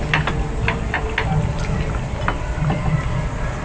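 Clicks and taps of people eating with their hands from ceramic plates: a quick run of about half a dozen in the first second and a half, then one more about two and a half seconds in.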